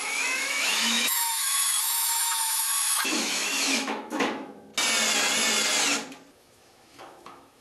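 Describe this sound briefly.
A Ridgid cordless drill drives self-drilling screws through 18-gauge galvanized sheet steel.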